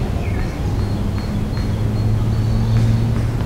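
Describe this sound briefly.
Woodland birds singing and calling, short chirps and whistled notes throughout, over a faint low steady hum.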